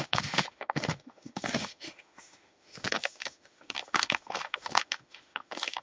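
Brown kraft-paper envelope being crinkled and torn open by hand: a run of irregular rustles and rips, with a short pause about two and a half seconds in.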